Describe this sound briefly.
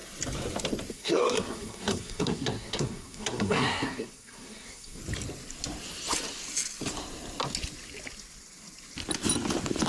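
Close handling noise of fishing gear: scattered clicks and rustles.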